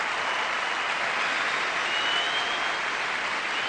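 A large arena crowd applauding steadily.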